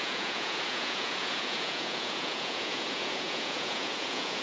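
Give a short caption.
Water cascading over rocks in a series of small waterfalls: a steady, loud rushing that does not change.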